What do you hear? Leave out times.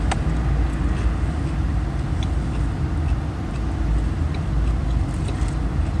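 Steady low rumble inside a parked, running car's cabin, with a few faint crisp crunches of someone chewing a fried chicken tender.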